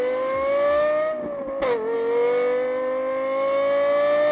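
Car engine accelerating hard, its pitch climbing steadily, dropping sharply at a gear change about two seconds in, then climbing again.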